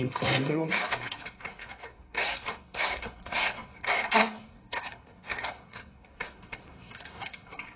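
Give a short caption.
Ratcheting ring spanner clicking in quick, even strokes as a nylock nut is wound onto a bolt.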